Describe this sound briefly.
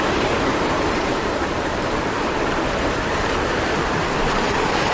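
Surf washing onto a shallow sandy beach, the sound of the waves swelling and easing several times.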